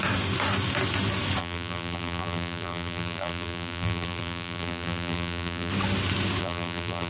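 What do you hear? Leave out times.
Cubed tofu sizzling as it fries in oil in a ceramic-coated frying pan.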